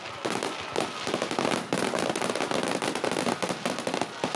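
Aerial fireworks bursting overhead: a fast, dense crackling of many small reports with several louder bangs mixed in.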